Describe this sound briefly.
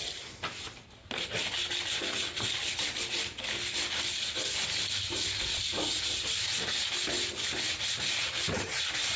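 400-grit wet-or-dry sandpaper rubbed by hand in rapid back-and-forth strokes over the painted front fender of a 2013 Kia Soul. It is scuffing the clear coat so the base coat will adhere.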